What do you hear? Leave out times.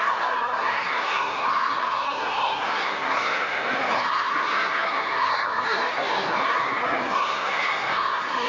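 Young girls shouting a cheer chant together, loud and continuous, with a crowd cheering along.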